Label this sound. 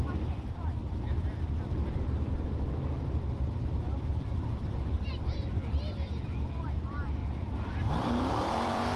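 truck engine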